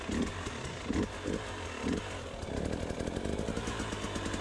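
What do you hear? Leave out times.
Enduro motorcycle engine revving up and down in repeated throttle bursts, with steadier running between, as the bike is ridden slowly up a rough, leaf-covered gully.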